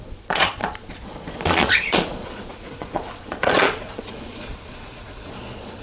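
A few short clicks and knocks of bicycle parts being handled as a mountain bike's rear wheel is fitted into the frame, the sharpest about 0.5, 1.5 and 3.5 seconds in.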